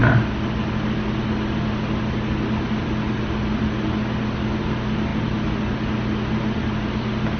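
Steady low hum with a faint hiss underneath: the background sound of a small room, with no other sound rising above it.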